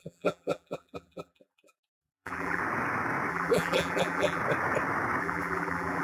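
A man chuckling: a run of short laughs, about five a second, fading out over two seconds. About two seconds in, a steady rushing noise starts, with a few more short chuckles over it.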